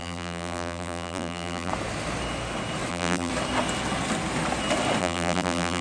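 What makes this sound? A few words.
truck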